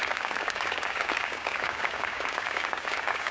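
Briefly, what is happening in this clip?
Audience applauding: many hands clapping at a steady level throughout.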